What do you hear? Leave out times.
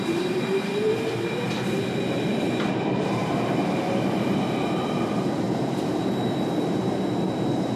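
SMRT Circle Line C830 (Alstom Metropolis) metro train pulling away and accelerating, heard from inside the carriage.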